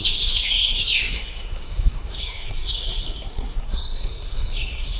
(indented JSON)
{
  "title": "Trnovo pri Gorici, Slovenia - Trnovo forest",
  "date": "2022-06-18 10:08:00",
  "description": "Birds and wind in beech forest.\nMixPre3 II with Lom Uši Pro.",
  "latitude": "45.96",
  "longitude": "13.77",
  "altitude": "907",
  "timezone": "Europe/Ljubljana"
}